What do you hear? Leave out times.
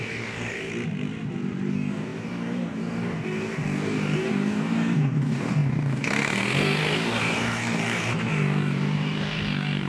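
Four-wheeler (ATV) engine revving up and easing off as it is ridden through mud puddles, its pitch rising and falling.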